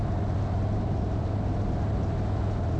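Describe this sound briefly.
Vehicle engine running at a steady cruising speed, its note holding level throughout, under a constant rush of wind and tyre noise.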